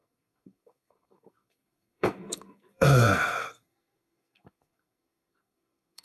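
A man's loud, satisfied 'aah' after a swig of beer, falling in pitch and lasting under a second, about two and a half seconds in. A short sharp smack comes just before it.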